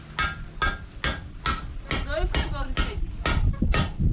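A steady run of hard, evenly spaced knocks, about two and a half a second, each leaving a short metallic ring: something hard is being struck over and over, like hammering or pounding.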